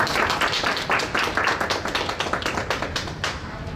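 A small audience applauding, the clapping dying away about three and a half seconds in.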